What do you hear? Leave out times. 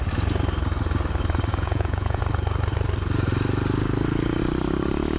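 SSR125 pit bike's small single-cylinder four-stroke engine running under way, heard from the saddle. The revs rise and fall with the throttle, dropping back briefly several times before it pulls again.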